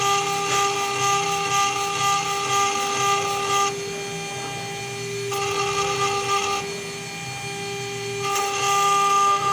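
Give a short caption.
CNC router spindle with a small engraving bit cutting into a brass plate: a steady whine made of several fixed tones.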